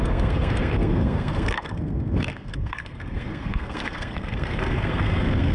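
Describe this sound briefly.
Mountain bike descending a dirt trail at speed: a steady rumble of wind buffeting the microphone and tyres running over dirt and stones, broken by many sharp rattles and knocks from the bike jolting over bumps.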